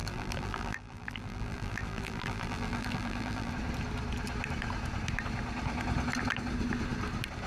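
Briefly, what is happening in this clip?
A fishing boat's engine running steadily, with scattered sharp knocks and clicks over it.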